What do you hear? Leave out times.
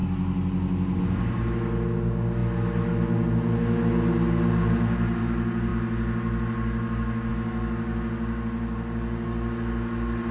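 Pipe organ (Wolff & Associés opus 24) holding low sustained tones that beat against each other in a pulsing throb, with amplified percussion vibrating in sympathy and adding a thin sizzling haze above.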